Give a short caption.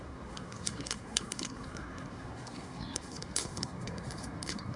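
Spring-loaded wire stripper/crimper gripping and stripping the insulation off a thin radio-harness wire.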